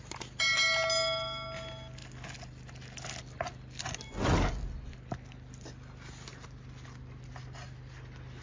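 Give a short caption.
Dishes being handled.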